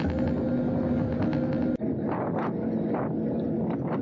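Wind and road noise of a bicycle ride in traffic, with a steady hum underneath. The sound cuts off abruptly about two seconds in and resumes with several short swells of hiss.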